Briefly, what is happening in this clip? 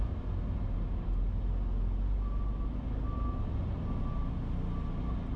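Semi truck's diesel engine running as the truck rolls slowly, a steady low rumble heard from inside the cab.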